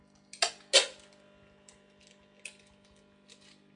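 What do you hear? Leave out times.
Plastic aquarium background sheet being handled and clear sticky tape pulled off the roll and pressed on, making scattered crackles and short rips.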